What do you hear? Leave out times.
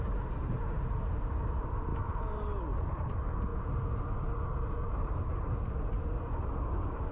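Wind rushing over the microphone and road noise from an e-bike riding along, steady and loud.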